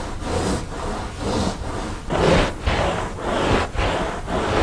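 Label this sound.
rug scrubbing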